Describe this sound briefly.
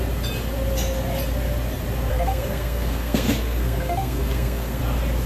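Brazing torch flame burning steadily with a low rumbling hiss while it heats a copper refrigeration tube joint, with a few faint clicks.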